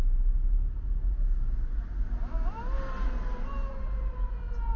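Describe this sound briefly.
Police patrol car siren wailing, heard from inside a car over the low rumble of the car's cabin.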